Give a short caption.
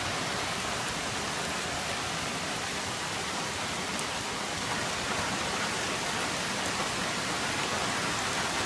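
Steady rain falling on leaves and a roof, an even hiss with scattered sharper drip ticks.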